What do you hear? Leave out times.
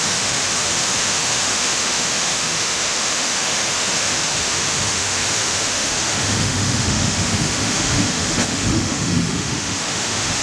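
Heavy, wind-driven rain pouring down steadily in a storm.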